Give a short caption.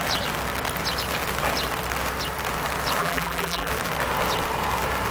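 Hyundai 140W wheeled excavator's diesel engine running steadily as it digs among a rock pile, with small birds giving short, high chirps over it again and again.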